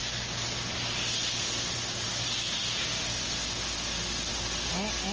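Smashburger patties sizzling on a very hot Blackstone flat-top griddle: a steady hiss of frying beef fat.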